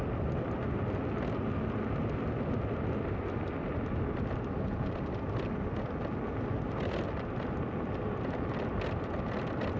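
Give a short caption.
Steady rumble of road, wind and motor noise from a moped being ridden, with a few sharp clicks or knocks along the way.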